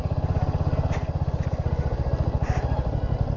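Royal Enfield Hunter 350's single-cylinder engine running steadily with a rapid even thump while the bike rides a rough dirt track. About three short knocks are heard as it goes over the ruts.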